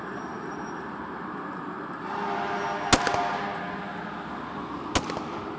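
Steady outdoor night ambience with a low hiss, with two sharp cracks about two seconds apart, the first a little past the middle.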